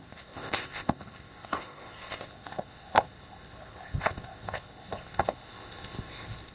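Scattered sharp clicks and knocks of plastic containers being handled: a plastic water jar set down and a plastic bottle gripped and handled, about half a dozen separate clicks.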